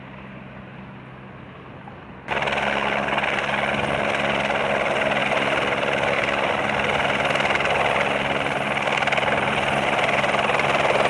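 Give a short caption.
Light single-engine helicopter's turbine and rotor running.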